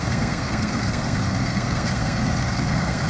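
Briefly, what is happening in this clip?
Combine harvester running steadily as it cuts rice, its engine and machinery growing louder as it comes closer.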